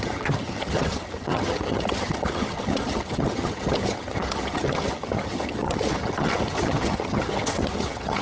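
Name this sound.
footsteps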